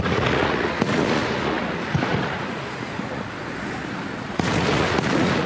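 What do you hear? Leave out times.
Aerial firework shells bursting.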